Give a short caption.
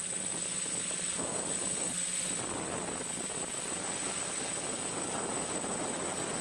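Camera drone's electric motors and propellers heard from its onboard microphone: a steady buzzing hum with a constant high whine, the lower hum shifting a few times as it flies.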